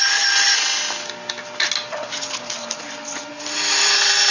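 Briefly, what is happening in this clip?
Ameribrade belt grinder running with a steady whine as an O-1 tool steel cleaver blank is ground against the moving abrasive belt, a continuous hissing grind.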